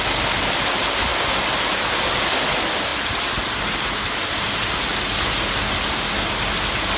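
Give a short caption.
Ground-level plaza fountain: a ring of vertical water jets splashing steadily onto wet paving.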